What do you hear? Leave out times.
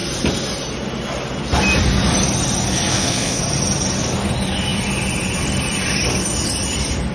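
Special purpose drilling and tapping machine running.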